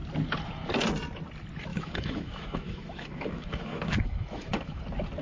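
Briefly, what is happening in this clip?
Steady low rumble of water and wind around a small boat, with rustling branches and several sharp knocks from handling on the boat.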